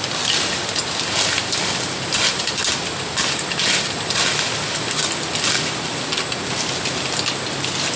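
Irregular chops and scrapes of a short-handled bladed tool hacking at soil and ferns, over a steady high insect drone from the forest.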